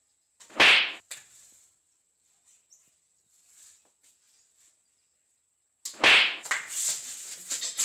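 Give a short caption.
Hand slaps on the heads and backs of people squatting in a row.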